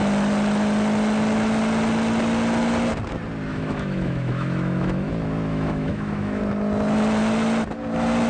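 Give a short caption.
Car engine and exhaust heard from inside the cabin, accelerating hard through the gears. The engine note climbs steadily in each gear and drops back at every gear change, about a dozen times.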